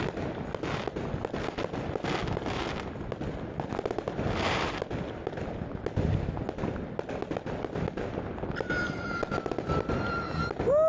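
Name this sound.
fireworks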